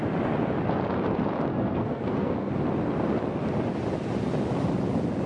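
Sea surf breaking and washing steadily over a shingle beach, with wind buffeting the microphone.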